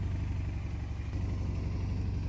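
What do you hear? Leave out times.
Honda Silverwing scooter's engine idling steadily, with a few light clicks of tools being handled.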